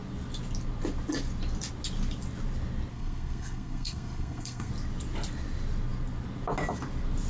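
Hand-eating sounds: fingers working rice and dal on melamine plates, with lip smacks and chewing, heard as scattered small clicks and ticks. A louder clink near the end, with a brief ring.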